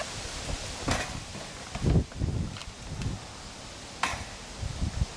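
A Rottweiler jumping up into a plastic travel crate in an SUV's cargo area, with dull thumps about two seconds in, then clicks and knocks as the crate's wire door is swung shut.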